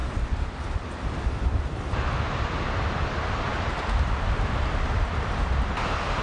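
Strong wind buffeting the microphone outdoors: a steady low rumble with a rushing hiss, which grows brighter about one and a half seconds in and again near the end.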